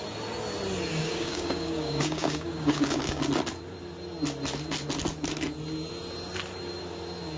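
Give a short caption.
Bissell upright vacuum cleaner running over a thick rug: a steady motor hum that wavers up and down in pitch.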